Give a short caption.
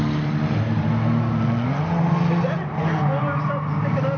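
Several old street cars racing around a paved oval, their engines running hard together. Cars pass by with their engine pitch rising and falling.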